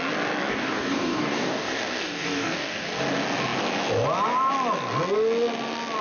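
Motocross dirt bike engines running hard on the track, a dense mechanical rasp. About three and a half seconds in, an engine revs up and falls back twice in quick swells.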